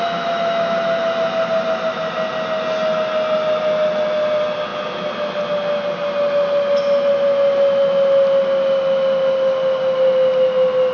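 Rolls-Royce Marine Spey SM1A gas turbine spooling down after shutdown: a steady whine slowly falling in pitch, with fainter higher tones falling alongside it.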